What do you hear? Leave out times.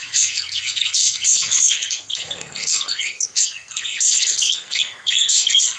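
A flock of budgerigars chattering and warbling.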